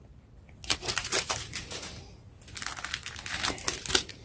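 Thin clear plastic sachets of diamond-painting drills crinkling as they are handled, in two short bursts of crackling.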